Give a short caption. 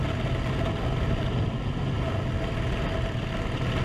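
Harley-Davidson motorcycle's V-twin engine running steadily at cruising speed, heard from the rider's seat.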